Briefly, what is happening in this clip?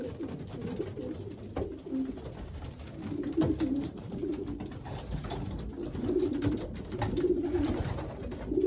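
A loft full of racing pigeons cooing.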